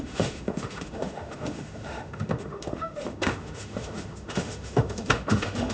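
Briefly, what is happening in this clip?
A Doberman and a person scrambling after a basketball on concrete paving: irregular knocks and scuffs of the ball, paws and shoes, with the dog's own noises among them.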